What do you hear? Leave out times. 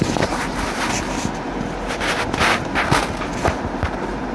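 Cloth rustling and handling noise as a stitched embroidered suit is moved about and filmed up close.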